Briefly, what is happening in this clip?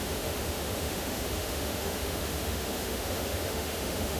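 Steady, even rush of fast-flowing river water over rocks, with a deep low rumble underneath.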